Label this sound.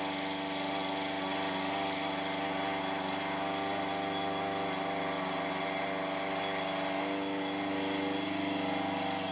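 milling machine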